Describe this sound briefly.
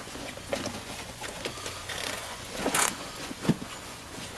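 A rubber Servus buckle overshoe being handled and pulled on over a leather work boot: scattered scuffs, clicks and knocks, with its metal buckles clinking.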